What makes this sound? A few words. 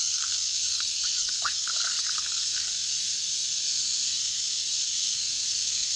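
paddle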